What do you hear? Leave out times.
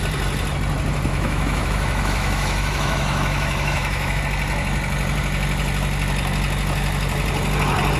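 Diesel engine of heavy earthmoving equipment running steadily, with a low, even hum.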